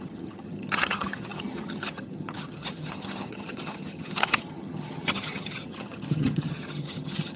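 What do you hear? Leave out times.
Thin foil wrapper crinkling and tearing as it is peeled off a chocolate surprise egg, in a run of small crackles.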